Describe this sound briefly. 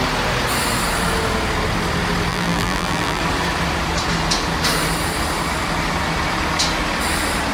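Chiltern Railways diesel multiple-unit trains running through a station.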